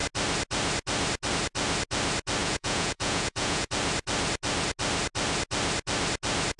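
Loud television static: a full, even white-noise hiss broken by brief dropouts about three times a second, cutting off suddenly.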